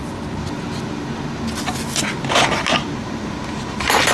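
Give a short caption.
A cardboard box being opened and a boxed smart wall switch handled.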